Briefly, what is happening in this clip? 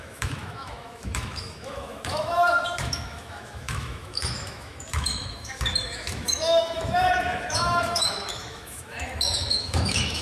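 Basketball being dribbled on a hardwood gym floor, a run of sharp bounces ringing in a large hall, under indistinct voices of spectators and players.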